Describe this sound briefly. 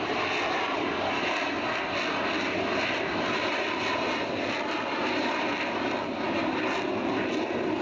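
Jet engines of an F/A-18 fighter jet, a loud steady rushing noise as the jet flies its display overhead.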